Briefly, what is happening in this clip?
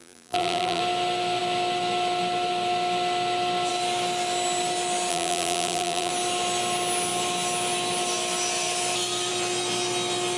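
Table saw starting to run after a moment of near silence, with a steady hum and hiss while corners are ripped off oak leg blanks to make them octagonal.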